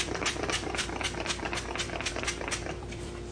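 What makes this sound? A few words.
spray bottle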